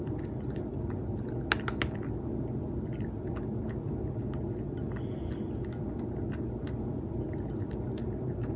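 A cat eating dry kibble, chewing and crunching steadily with many small clicks, and a few sharper clicks about one and a half seconds in.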